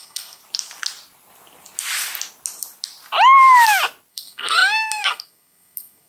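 Very young tabby kitten meowing twice, high cries that rise and then fall in pitch, the first longer and louder, about a second apart. A few faint clicks and a short breathy sound come before them.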